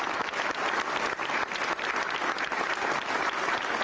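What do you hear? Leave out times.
An audience applauding, starting all at once and going on with steady clapping.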